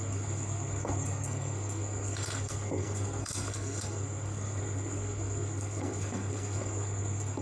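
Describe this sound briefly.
A metal spoon clinking and scraping against a steel kadai in short scattered knocks as fried poori pieces are tossed in gravy, over a steady high-pitched whine and a low hum.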